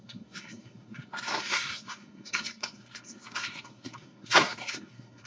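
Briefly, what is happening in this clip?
Foil trading-card pack wrappers crinkling and tearing as packs are ripped open by hand, in irregular crackly bursts.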